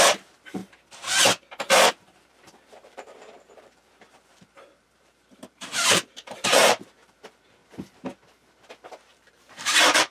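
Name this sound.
cordless drill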